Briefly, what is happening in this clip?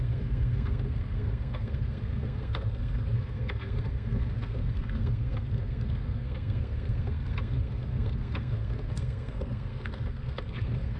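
Steady low rumble of wind and road vibration on the microphone of a bike-mounted camera during a slow uphill road-bike ride, with a few faint clicks.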